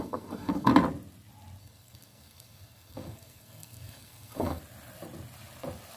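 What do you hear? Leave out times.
A silicone spatula stirring and scraping thick urad dal as it fries in a nonstick pot, over a faint sizzle of oil.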